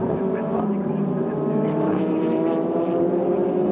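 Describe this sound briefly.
Formula Renault 2.0 single-seaters' four-cylinder engines at high revs, rising in pitch as they accelerate.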